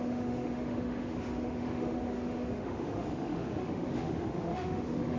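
Metro station escalator running, a steady mechanical hum over a low rumble, with a few faint clicks.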